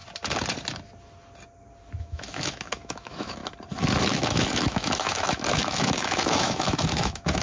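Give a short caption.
Plastic Lego pieces being handled: small clicks and rattles of bricks, with bursts of plastic rustling and crinkling.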